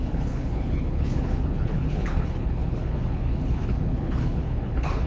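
Steady low rumble of a large car ferry underway, heard from inside the ship, with a few faint clinks of dishes and cutlery.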